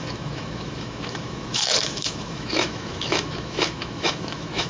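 Biting into the white part of a raw green onion stalk: one loud crisp crunch about two seconds in, followed by crunchy chewing about twice a second.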